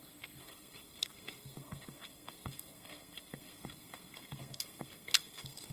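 A person chewing a mouthful of crispy deep-fried king crab leg: faint, irregular crunches and soft mouth sounds.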